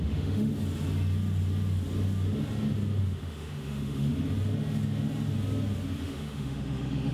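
Compact pickup truck's engine running just after being started, its revs rising and falling a little as the truck moves off slowly.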